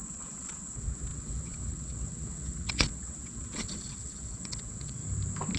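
Steady high-pitched drone of insects in the streamside woods, with a few short sharp clicks or knocks, the loudest a little over two seconds in and a double one near the end.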